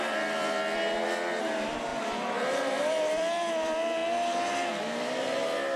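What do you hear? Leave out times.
Open-wheel dirt-track race car engines revving hard around the oval. The pitch drops as they back off into the turns and climbs again down the straights, over and over.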